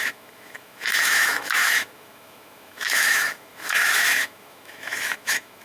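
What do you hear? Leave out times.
Recoil pull starter of a Losi 5T's small two-stroke engine, its cord pulled out and let rewind over and over.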